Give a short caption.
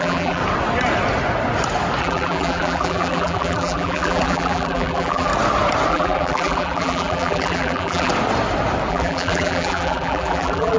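Pickleball paddles striking a hard plastic ball, many short sharp pops scattered through, some from the rally at hand and others from neighbouring courts, over a steady background of many people's voices.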